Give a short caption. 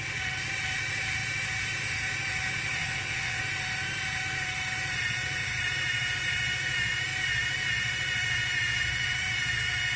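Drill running steadily below full speed, spinning a 3M rubber eraser wheel pressed against a vinyl decal on a jet ski hull. It makes a steady whine that holds its pitch, with the wheel rubbing the decal off.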